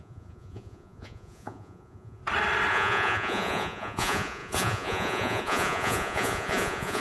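Allio automatic canvas stretching and stapling machine starting its cycle: a sudden loud hiss of compressed air from its pneumatic cylinders about two and a half seconds in, then a rapid run of sharp clacks, roughly two a second, as it drives staples through the canvas into the wooden frame. Before it starts, only a low machine hum.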